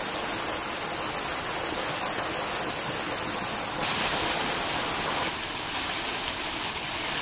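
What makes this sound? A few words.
waterfall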